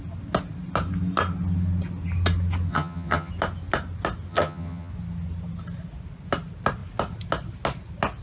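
Cleaver slicing through food onto a wooden chopping board: sharp knocks about three a second, in two runs with a pause of about two seconds between them.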